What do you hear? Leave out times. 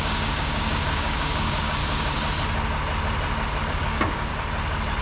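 Heavy diesel equipment running steadily: a John Deere 644G wheel loader pressing against the crawler track of a Bucyrus-Erie 25-B dragline.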